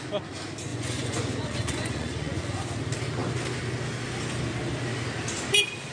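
Busy street-market ambience: background chatter of shoppers and vendors over a steady low hum of motor traffic, with a brief sharp sound near the end.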